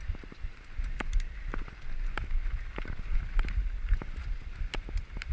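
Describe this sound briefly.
Mountain bike riding fast over a rough dirt and gravel road: tyres crunching on the gravel and the bike rattling and knocking over bumps, with a low rumble of wind.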